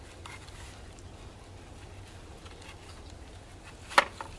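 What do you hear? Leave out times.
Scattered small clicks and taps of a screwdriver and wire being worked into the screw terminals of a Hunter irrigation controller.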